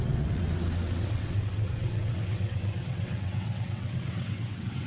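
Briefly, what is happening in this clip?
Diesel engine of a GE Genesis P32AC-DM locomotive pushing a Metro-North push-pull commuter train out of the station, with the coaches' wheels running on the rails.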